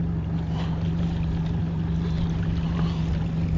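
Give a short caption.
Mercury outboard motor running steadily at trolling speed, a constant low hum, with water noise against the boat's hull.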